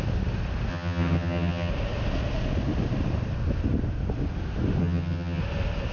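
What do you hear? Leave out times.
Airflow rushing and buffeting over the microphone of a wing-mounted camera on a hang glider in flight, a steady gusting rumble with a faint steady whine over it.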